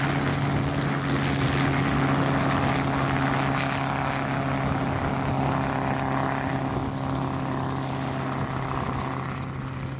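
RotorWay Exec 162F kit helicopter flying off low after takeoff: a steady engine and rotor drone that slowly fades as it moves away.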